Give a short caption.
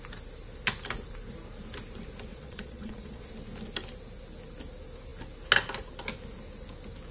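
Scattered light metallic clicks and taps as steel washers and nuts are set onto ARP cylinder-head studs and spun down by hand.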